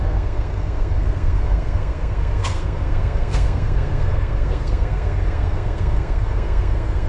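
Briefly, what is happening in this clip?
Cabin noise inside a 500 series Shinkansen passenger car in motion: a steady low rumble.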